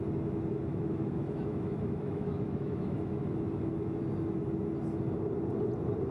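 Boeing 737 jet engines heard from inside the passenger cabin: a steady rumble with an even droning hum.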